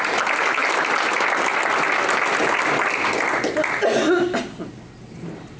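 Audience applauding, a dense patter of clapping that dies away about four seconds in.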